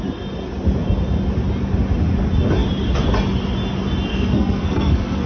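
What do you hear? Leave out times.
An Indian express train's LHB coach running slowly through a station, heard from beside the coach: a steady rumble of wheels on the track with a low hum.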